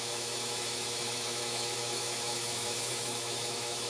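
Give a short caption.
Grizzly G0602 CNC lathe turning a titanium spacer at 1200 rpm with a carbide insert tool: a steady hum from the motor and spindle, with several even tones under a hiss of cutting, unbroken throughout.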